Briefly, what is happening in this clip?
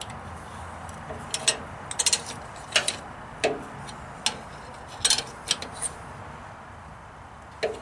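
Steel wrenches clinking and tapping against a hydraulic hose fitting and valve as the fitting is tightened: irregular sharp metallic clicks, several in quick clusters.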